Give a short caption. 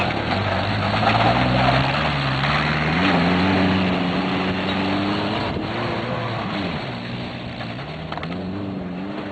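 BMS Ranch Pony 1000 side-by-side UTV's engine revving up and down as the vehicle crawls over rocks, its pitch repeatedly rising and falling.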